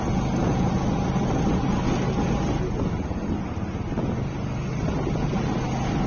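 Wind noise on the microphone and road noise from a moving vehicle, with a steady engine hum that fades about two and a half seconds in.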